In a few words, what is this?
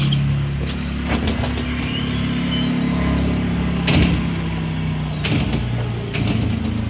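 hum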